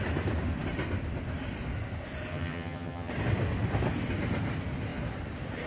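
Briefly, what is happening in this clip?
BNSF double-stack intermodal freight train rolling past: steady wheel-and-rail rumble with repeated clickety-clack as the car wheels pass over the rails.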